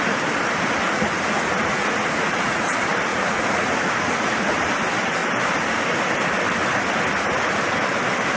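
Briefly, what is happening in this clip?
Water pouring steadily through a gap in a small concrete check dam and splashing into the shallow, rocky stream below, a continuous rushing sound.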